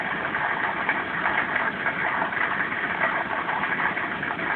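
A steady hum and hiss, like a small motor running, with no separate events.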